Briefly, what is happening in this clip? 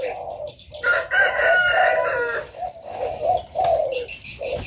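Several doves cooing over and over.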